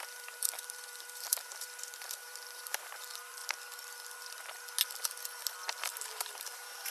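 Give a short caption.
Scattered sharp clicks and taps of a plastic toy shell and its screws being handled as the battery-powered toy elephant is opened up, over a faint steady high hum.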